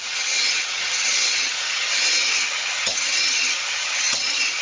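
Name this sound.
hammer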